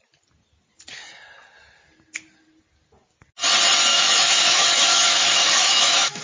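Angle grinder fitted with a homemade blower attachment running, blowing air into a wood fire: a loud steady whine with a rush of air that starts about halfway through and cuts off suddenly near the end. A faint click comes before it.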